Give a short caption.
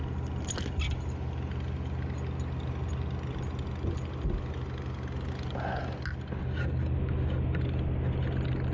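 A boat motor runs with a steady low hum, over small metallic clicks and rattles of a lure's hooks as a bass is unhooked by hand.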